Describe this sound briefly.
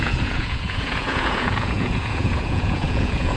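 Wind buffeting the microphone of a camera on a Commencal Meta mountain bike ridden fast down a dirt trail, mixed with tyre noise on dirt and the knocks and rattles of the bike over bumps.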